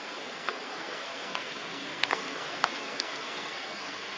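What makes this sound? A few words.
ambient noise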